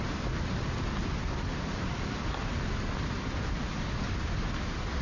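Wind buffeting the microphone: a steady rushing noise, heaviest and most uneven in the low end.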